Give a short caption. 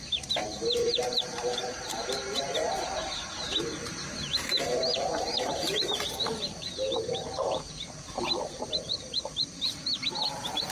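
Newly hatched ayam kampung chicks peeping rapidly and continuously, high and thin, over their broody hen's low, soft clucking.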